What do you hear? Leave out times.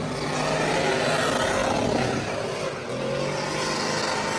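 Pickup truck engine accelerating and easing off several times, its pitch climbing and falling.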